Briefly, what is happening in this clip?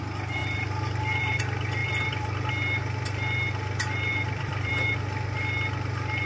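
Small 3.5-tonne tandem road roller's diesel engine running steadily as it climbs steel loading ramps onto a trailer.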